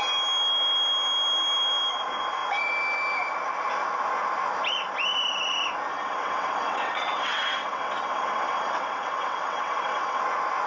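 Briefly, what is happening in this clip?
Zimo MS450P22 sound decoder in an H0 model of a T466.0 diesel locomotive, playing the locomotive's engine sound through the model's small speaker: a steady engine drone.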